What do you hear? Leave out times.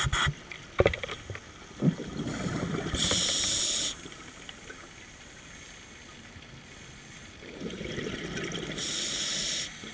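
Scuba regulator breathing heard underwater.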